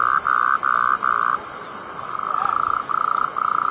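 An animal calling in a run of short, even, mid-pitched notes, about three a second. The run breaks off about one and a half seconds in and starts again about a second later.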